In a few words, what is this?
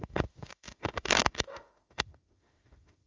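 knocks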